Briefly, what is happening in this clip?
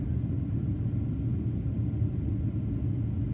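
Steady low rumble of a Boeing 737-800's CFM56-7B turbofan engines and airflow, heard inside the passenger cabin beside the wing.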